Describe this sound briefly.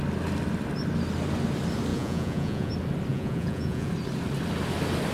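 Engines of the Towada-class replenishment ship JS Towada (AOE-422) running as it passes close by: a steady low drone, with wind and water noise over it.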